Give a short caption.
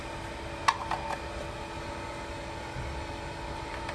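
Electric centrifugal water pump's motor running steadily on a new running capacitor, a steady hum that shows the motor now turns and pumps instead of only humming with a blown capacitor.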